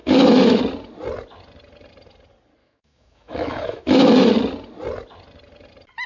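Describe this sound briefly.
Seabirds calling in a colony with repeated harsh squawks.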